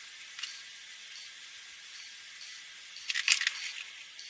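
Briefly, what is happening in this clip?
Winsor & Newton Promarker alcohol marker dabbing and scratching on paper: a faint hiss with light ticks.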